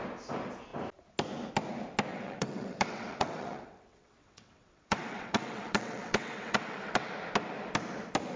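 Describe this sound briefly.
Metal meat tenderizer mallet pounding slices of raw meat flat on a wooden cutting board.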